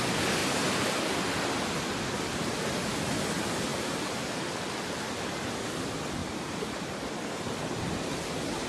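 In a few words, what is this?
rushing water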